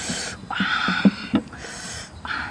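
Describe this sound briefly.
Eating sounds: a series of loud, wet slurps and sucks as rice noodles and sauce are eaten from the fingers.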